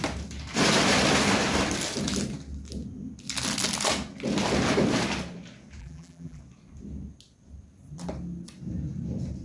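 Plastic packaging crinkling and rustling as groceries are handled, in two loud stretches, with a sharp knock about three and a half seconds in, then softer small handling sounds.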